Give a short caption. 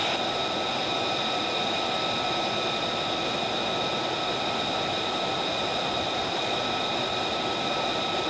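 F-35B's F135 turbofan engine running at idle: a steady high whine over a rush of jet noise.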